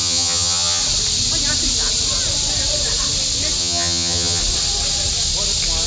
Guānhǎi Boulevard, Bali District, New Taipei City - In large trees
Sound of holiday and People to escape the hot weather, Cicadas, In the shade, Binaural recordings
Bali District, New Taipei City, Taiwan